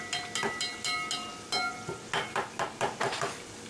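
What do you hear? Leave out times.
Empanadas deep-frying in a pot of hot oil with a steady sizzle.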